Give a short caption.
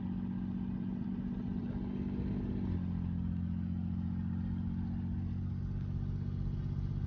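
Engine and road noise of a vehicle driving along, heard from inside with the window open.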